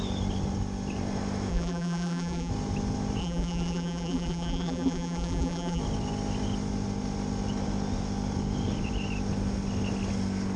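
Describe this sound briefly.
TGB Blade 550 4x4 ATV engine running steadily under way.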